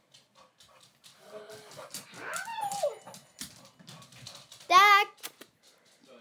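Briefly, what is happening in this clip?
Rustling and knocking of the camera being handled, with a voice gliding down in pitch.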